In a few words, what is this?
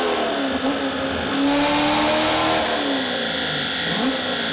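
car engine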